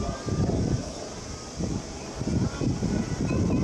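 Wind buffeting the camera microphone in uneven gusts, a low rumbling noise that swells and drops every second or so.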